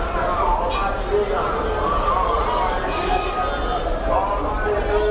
Oshodi P.A system (Lagos Soundscape)